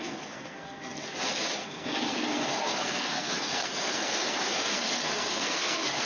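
Thin plastic shopping bag crinkling and rustling as a cat thrashes inside it and then runs with the bag over its body. The rustling grows louder about one and a half seconds in.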